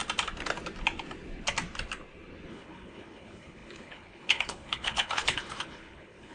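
Typing on a computer keyboard: a run of quick keystrokes for about the first two seconds, a pause, then another short run a little past the middle.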